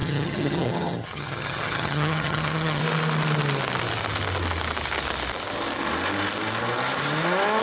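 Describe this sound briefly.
Ford Sierra RS Cosworth's turbocharged 2.0-litre four-cylinder engine revving hard at competition pace, its pitch climbing and dropping over and over with each gear change and lift.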